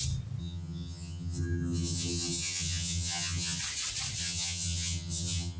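Paintbrush scrubbing paint into the bare wood of a wooden cable spool in quick, faint, scratchy strokes, about five a second. There is a pause of about a second and a half near the start, and the strokes stop about five and a half seconds in.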